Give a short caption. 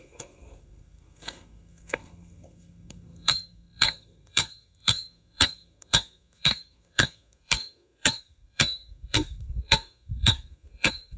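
Steel-headed hammer striking a metal trap stake over and over, driving it into clay ground.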